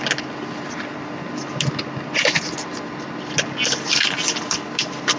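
Clear plastic sleeve crinkling in scattered short, faint crackles as a LaserDisc jacket is handled in it, starting about two seconds in.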